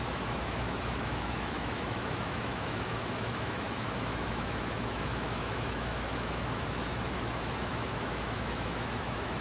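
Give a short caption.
Heavy rain falling steadily on a flooded street, a continuous even hiss.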